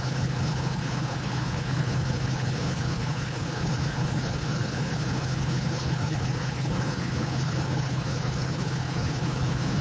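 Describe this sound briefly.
Car engine idling steadily.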